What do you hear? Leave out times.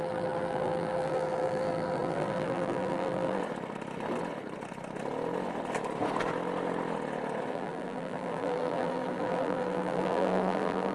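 Small motorcycle engine running steadily at low revs.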